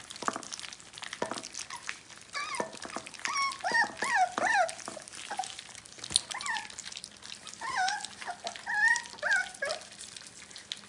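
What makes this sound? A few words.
puppy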